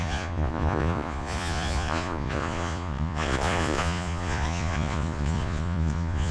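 A hooked bullseye snakehead thrashing and splashing at the surface close to the bank while a baitcasting reel is cranked in, with a steady low rumble underneath. The splashing comes in irregular surges, the strongest about half a second in and again around the middle.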